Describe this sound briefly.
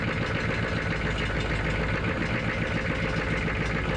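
Mail truck's running engine and spinning torque converter, picked up close-up from underneath through the open bell housing while driving: a loud, steady mechanical drone.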